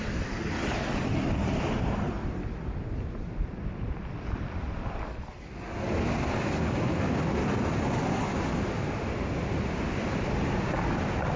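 Sea surf breaking and washing up the beach, a steady rushing noise that swells and eases, drops off briefly about five seconds in, then returns louder.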